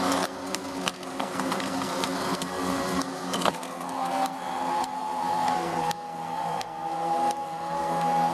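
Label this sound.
lawn mower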